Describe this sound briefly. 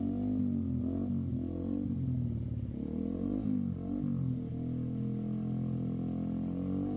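Small underbone motorcycle engine revving hard under load as it climbs a steep slope of loose rubble and mud, its pitch rising and falling again and again as the throttle is worked.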